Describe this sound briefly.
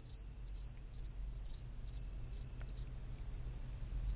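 A cricket chirping in a steady, rapidly pulsing high trill.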